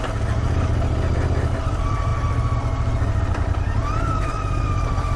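Royal Enfield Interceptor 650's parallel-twin engine running at low revs as the motorcycle rides a rough, unpaved track. A thin high whistle comes in twice, rising and then holding steady from about three and a half seconds in.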